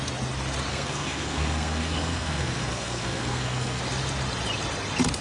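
Shallow river water running steadily over a low weir, with a low steady hum underneath. A single sharp click comes about five seconds in.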